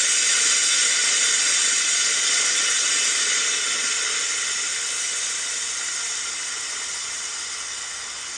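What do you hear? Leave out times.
Steam hissing steadily from a long-idle upright steam engine.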